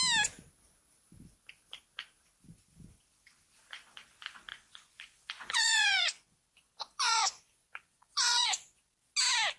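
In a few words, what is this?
kitten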